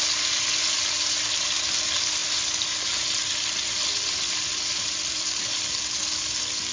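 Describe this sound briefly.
Rohu fish steaks sizzling steadily as they shallow-fry in oil in a nonstick frying pan, while they are turned over with a wooden spatula.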